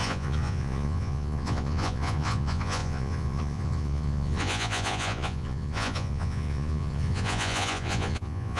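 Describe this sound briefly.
Mini excavator digging a trench: its engine runs steadily while the bucket scrapes and clicks through dry soil and stones, with busier clusters of scraping now and then.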